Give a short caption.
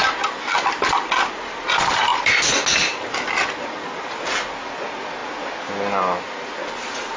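Sharp metal knocks and clanks as the steel of a wood boiler's frost-damaged door is hammered back into shape.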